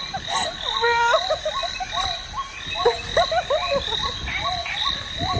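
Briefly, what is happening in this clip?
A chorus of frogs calling, many short rising-and-falling chirps overlapping each other, over a steady high insect drone.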